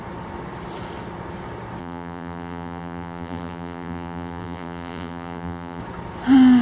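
Steady low hum under the whole stretch. Near the end a loud, drawn-out voice-like call starts suddenly and slides down in pitch for about a second.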